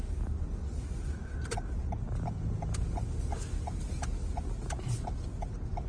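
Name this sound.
turn signal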